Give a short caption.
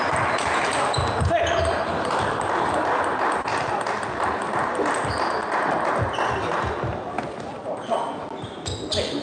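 Table tennis balls clicking off bats and tables, many light quick clicks from several tables at once, mixed with voices in the hall.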